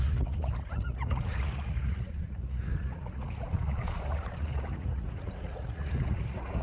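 Wind buffeting the action-camera microphone in a heavy, steady low rumble while a kayak paddle strokes and splashes through choppy water, with one sharp knock right at the start.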